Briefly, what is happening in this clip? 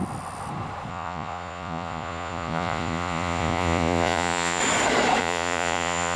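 A KiHa 40 diesel railcar passing close by and running away.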